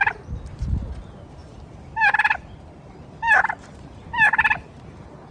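Domestic turkey tom gobbling four times, each gobble a short rapid rattling call, with the last three coming about a second apart.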